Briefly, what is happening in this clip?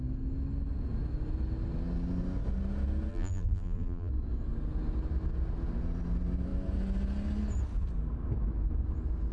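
Nissan RB25DET turbocharged straight-six with a custom exhaust and HKS muffler, heard from inside the cabin, pulling hard through the gears: the engine note climbs in pitch several times and drops at each upshift. A faint turbo whistle rises with the revs, and each lift for a shift brings a short blow-off valve release.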